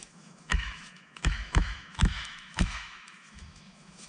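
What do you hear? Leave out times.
Batoning firewood: a wooden baton striking the spine of a knife driven into a log round, sharp knocks in runs of several blows with short pauses between. In places the wood cracks and tears as the round splits.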